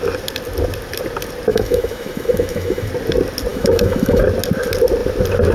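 Underwater sound picked up by a diver's camera: a steady water noise with many scattered sharp clicks and crackles, growing louder about one and a half seconds in and again for a stretch past the middle.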